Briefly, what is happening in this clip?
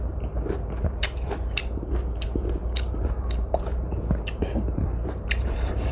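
Close-up biting and chewing of a young, still-crunchy water mango, with many irregular crisp crunches.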